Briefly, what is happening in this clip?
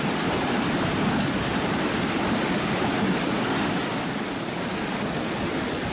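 Water rushing through a watermill's sluice and past its waterwheel, a steady rushing noise.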